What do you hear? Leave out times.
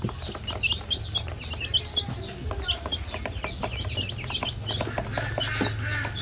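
A brood of baby chicks peeping constantly with short, high cheeps while they peck at feed, their beaks tapping rapidly against the plastic feeder and basin.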